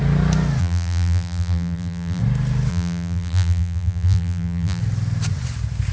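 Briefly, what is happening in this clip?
Polaris RZR XP Turbo side-by-side's turbocharged twin-cylinder engine running at low speed, revving up and down repeatedly as it crawls over rough ground. Dry leaves and twigs crackle under the tyres.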